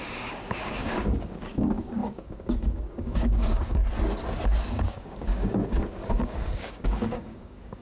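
Cardboard boxes being handled: a retail box scraping as it slides out of a cardboard shipping carton, then a run of knocks and thumps as the boxes are shifted and set down on a desk, dying away near the end.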